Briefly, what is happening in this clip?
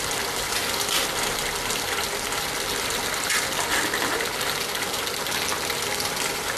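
Rice, chicken and vegetables sizzling faintly in a stainless steel saucepan, with a metal spoon stirring and clinking against the pot now and then.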